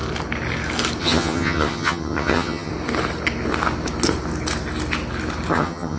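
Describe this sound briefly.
Crisp crunching and crackling from eating a salt-and-pepper crispy fried chicken cutlet, its crumbly coating breaking, with the paper bag crinkling.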